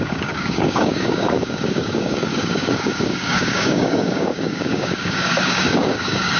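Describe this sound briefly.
Construction-site noise of power tools and machinery running steadily.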